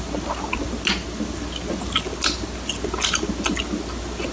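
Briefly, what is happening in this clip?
A person chewing and eating food by hand, with faint, irregular soft clicks and smacks of the mouth.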